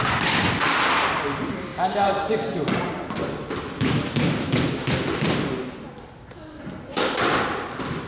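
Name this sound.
squash ball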